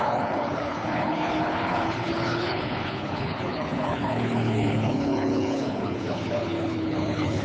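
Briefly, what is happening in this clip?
Racing cars' engines running hard as several cars lap the circuit. The pitch rises and falls again and again as they accelerate, change gear and pass.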